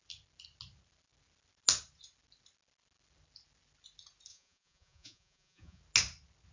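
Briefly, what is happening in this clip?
K'nex plastic rods and connectors being handled and snapped together.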